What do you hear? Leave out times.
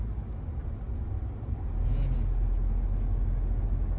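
Car travelling at road speed, heard from inside the cabin.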